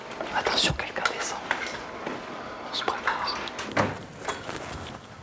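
Hushed voices and whispering among a group of people in a small room, with scattered knocks and clicks of people shifting and handling gear.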